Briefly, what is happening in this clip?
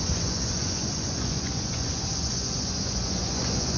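A steady, high-pitched chorus of insects shrilling in the grass, over a low rumble.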